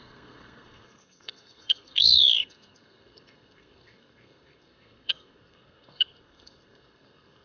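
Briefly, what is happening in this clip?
Bird calls.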